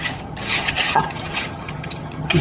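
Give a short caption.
Crinkling of a Pepperidge Farm cookie bag being handled while cookies are taken out, with a few sharp knocks.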